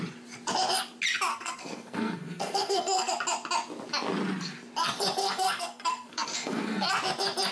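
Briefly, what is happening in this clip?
A baby laughing hard in repeated bursts, one fit of laughter after another.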